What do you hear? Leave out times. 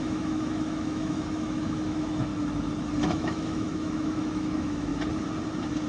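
JCB backhoe loader's diesel engine running at a steady speed with a constant hum while the rear bucket digs, with a couple of faint knocks.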